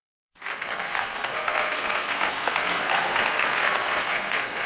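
Applause from a crowd, many hands clapping densely, cutting in suddenly about half a second in after dead silence.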